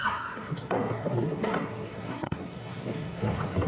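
A woman's high-pitched scream, held for about a second, then the noise of a scuffle with a sharp knock about two and a half seconds in.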